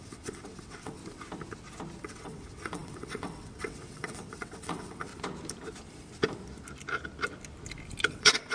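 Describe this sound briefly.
A thin stream of hydraulic fluid pattering into a drain pan as the hydraulic screen plug is unscrewed by hand, with small irregular clicks from fingers on the plug.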